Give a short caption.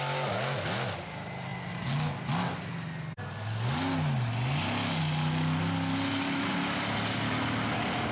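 BigFoot monster truck's engine revving hard again and again, its pitch rising and falling with each blip of the throttle while the truck maneuvers.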